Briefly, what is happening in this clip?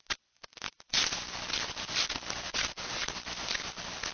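Crunching and rustling of footsteps on dry leaf litter with handling noise from a hand-held camera.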